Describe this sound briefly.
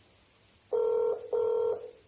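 Smartphone's ringback tone on speaker during an outgoing call.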